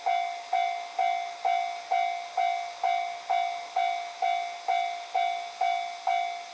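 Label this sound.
crossing bell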